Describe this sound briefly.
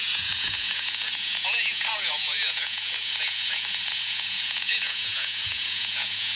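Received 2-metre FM signal from a transceiver's loudspeaker: hiss limited to the voice band that cuts in and out abruptly as the squelch opens and closes, with a weak, garbled voice buried in the noise. A steady low hum runs underneath.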